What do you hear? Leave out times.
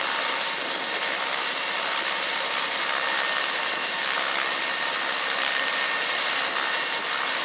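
Brantly B-2B helicopter's Lycoming piston engine running through a slow start-up, with a high whine that climbs slowly in pitch as the rotors gather speed.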